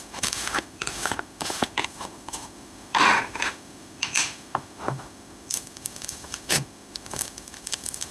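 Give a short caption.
Dense floam, slime packed with foam beads, being pulled and squished by hand: sticky tearing and crunching with crackling pops as the beads press together. It comes in irregular bunches.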